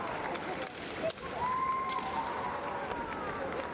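Kendo fighters' kiai shouts, long held yells that start about one and a half seconds in, over sharp clacks of bamboo shinai and knocks on the wooden floor.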